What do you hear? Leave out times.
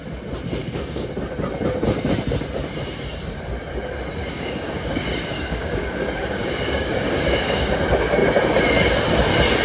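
NJ Transit single-level passenger coaches passing close at speed: steel wheels rumbling and clattering on the rails.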